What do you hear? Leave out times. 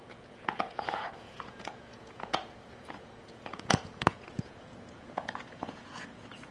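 Golden retriever gnawing a chew bone: soft, irregular crunches and clicks of teeth on the bone.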